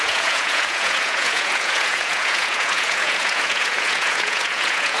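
Large theatre audience applauding, many hands clapping steadily.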